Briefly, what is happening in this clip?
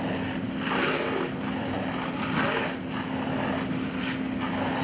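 Fire hose stream spraying onto a burning garbage pile, a continuous hiss that swells and fades, over an engine running steadily at one pitch.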